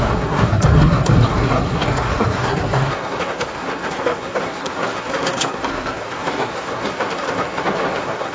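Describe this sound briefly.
Heavy rain drumming steadily on the roof of a Honda N-VAN, heard from inside the cabin.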